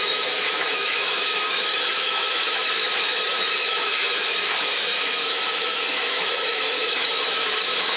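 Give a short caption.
Electric motor and gearbox of a battery-powered Thomas the Tank Engine ride-on toy train running steadily as it drives around its plastic track, a constant whine with several steady pitches and a rumble of plastic wheels.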